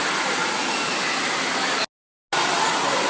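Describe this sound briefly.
Steady rushing of falling water from water-park fountains, such as a mushroom-shaped umbrella fountain pouring onto a splash pad.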